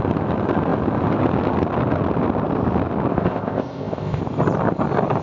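Wind rushing over the microphone of a moving motor scooter, mixed with the scooter's running and road noise. It eases off briefly a little after three and a half seconds in.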